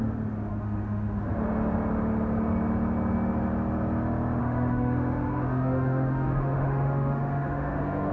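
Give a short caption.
BMW E46 328i's 2.8-litre straight-six heard from inside the cabin, running hard at speed.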